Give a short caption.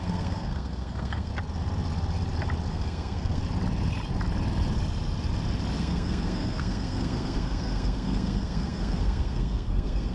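Off-road buggy engine running while driving over rough ground, its note rising and falling with the throttle.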